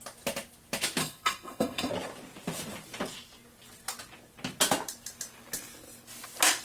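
Knocks, clunks and rattles of a yellow portable battery unit being picked up and handled, with one sharp knock about three-quarters of the way through. A man's low vocal sounds come in between.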